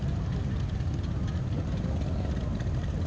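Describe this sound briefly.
Many motorcycle engines idling together, a steady, loud low rumble from a packed group of stopped bikes.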